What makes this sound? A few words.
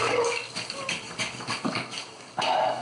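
face rinsing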